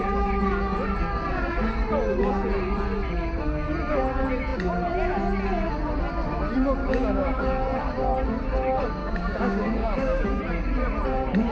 Heping Park, Shanhai - singing
Old people are singing traditional songs, Erhu, Binaural recording, Zoom H6+ Soundman OKM II